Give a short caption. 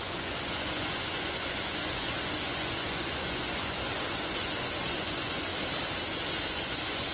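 Forest waterfall: water falling with a steady, unbroken rush.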